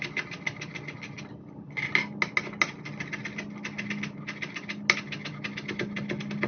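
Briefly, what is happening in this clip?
Chef's knife chopping carrots on a plastic cutting board.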